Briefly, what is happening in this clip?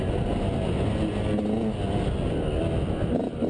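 Yamaha YZ125's 125 cc two-stroke single-cylinder engine under hard riding, revving up and dropping back many times in quick succession as the throttle is worked through corners and gear changes.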